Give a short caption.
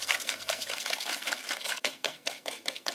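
Hand wire whisk beating egg and sugar in a plastic bowl.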